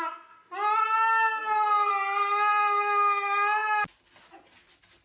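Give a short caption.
A cat yowling in two long, drawn-out, wavering calls.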